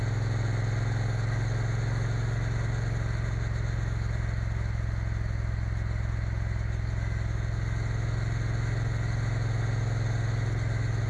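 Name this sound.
motorcycle engine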